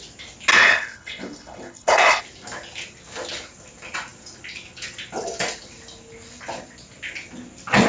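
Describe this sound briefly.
A few sharp clicks and knocks.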